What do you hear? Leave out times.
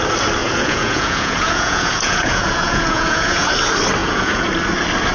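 Electric motor and gear drivetrain of an RC rock crawler whining and rising and falling in pitch with the throttle as it climbs over wet rock.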